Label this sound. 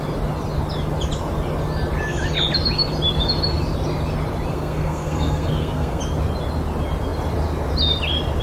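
bird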